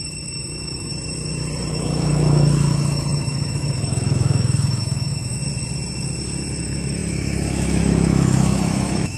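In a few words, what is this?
vehicle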